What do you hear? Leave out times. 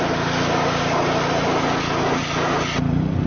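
Pressure-washer spray hissing loudly against a car's engine bay, over a steady motor hum.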